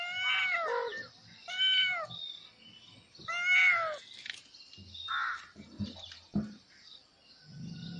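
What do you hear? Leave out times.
Kitten meowing over and over: a long drawn-out cry.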